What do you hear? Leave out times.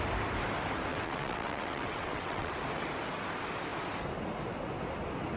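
Steady rush of water pouring over a small rocky cascade into a creek pool.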